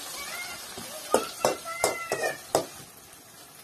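Chopped onions sizzling in a kadai over a wood fire, a metal spoon knocking and scraping against the pan four or five times in quick succession about one and a half seconds in. Short, high wavering cries sound over it near the start and again about two seconds in.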